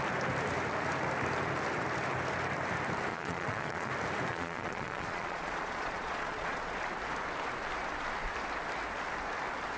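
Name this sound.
audience applause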